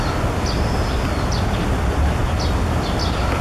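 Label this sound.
bird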